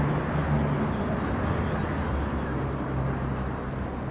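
Street traffic: the low hum of a passing car's engine fades away about a second in, over a steady wash of street noise.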